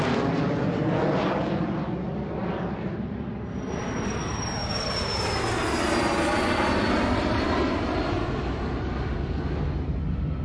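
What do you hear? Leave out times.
Jet aircraft engines at take-off power passing by, swelling and fading in several waves.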